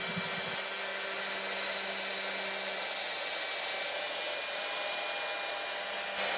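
CNC router running: the spindle cuts wood with a quarter-inch bit while dust extraction draws through the brush shoe. It gives a steady hiss with a thin, steady whine, a little louder near the end.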